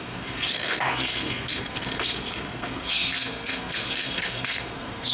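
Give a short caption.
Socket ratchet clicking in quick irregular bursts as already-loosened 10 mm bolts are spun out of an air suspension pump mount, with metallic clinks of tools.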